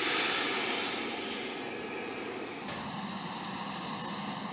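Aircraft turbine engines running on a flight line: a steady rushing noise that changes about three seconds in to a steadier run with a few held tones.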